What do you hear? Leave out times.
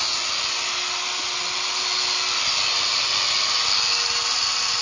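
Electric angle grinder fitted with a chainsaw attachment, running with a high steady whine as its chain cuts through dry wooden branches.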